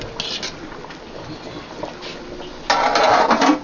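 A metal spoon scraping in a large aluminium cooking pot, then a louder clatter near the end as an aluminium pot lid is handled and set on the pot.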